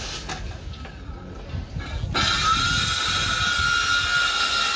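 A handheld electric power tool switched on about halfway through, its motor spinning up to a steady high whine over a loud rushing noise.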